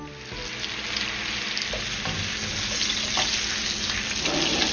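Halved boiled potatoes frying in butter and oil in a nonstick pan, sizzling steadily, while a silicone spatula stirs them and scrapes the pan. The sizzle swells over the first second as they are turned over the raised heat.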